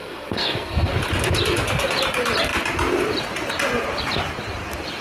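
Domestic pigeons cooing, with small birds chirping briefly and repeatedly. Low rumbling bumps on the microphone come about a second in and again near the end.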